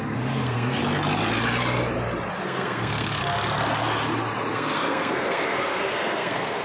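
Modified off-road 4x4s driving slowly past at close range, one after another: a steady low engine drone whose pitch rises about a second in as one pulls away, loudest around two seconds in, over a constant rushing noise.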